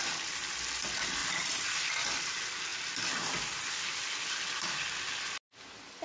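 Brinjal pieces sizzling in oil in a steel kadai as they are stirred with a metal spatula, with short scrapes and clicks of the spatula against the pan. The sizzle cuts off suddenly about five seconds in.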